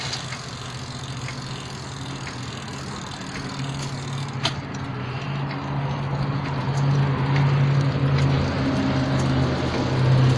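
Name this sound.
engine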